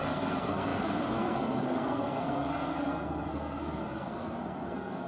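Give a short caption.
Airbus EC120B helicopter, its single Turbomeca Arrius turboshaft and rotors, flying a low display pass.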